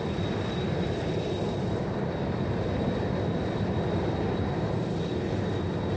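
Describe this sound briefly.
High-pressure steam venting from a burst steam pipe under the street: a loud, steady rushing hiss with a faint high whistle held over it.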